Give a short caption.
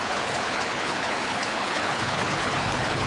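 Steady heavy rain falling on wet concrete paving, a dense hiss with many small drop splashes.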